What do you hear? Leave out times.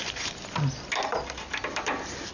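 Irregular clicks, taps and light knocks, with some rustling, from engine parts being handled and refitted by gloved hands.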